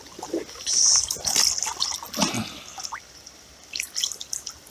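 Water splashing and dripping as a smallmouth bass is lowered by hand into a shallow creek and let go, with one sharp knock about one and a half seconds in; quieter trickling after that.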